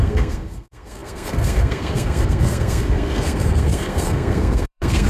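Background noise of a large airport terminal hall: a low rumble with scattered faint knocks. The sound fades out briefly about a second in and cuts out for a moment near the end.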